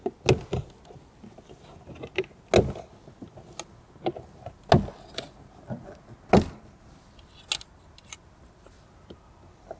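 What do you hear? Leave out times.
Plastic retaining clips of a BMW interior door-panel trim strip snapping loose one by one as the strip is pried off.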